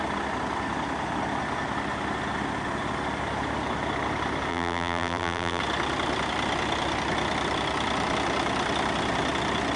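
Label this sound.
truck engine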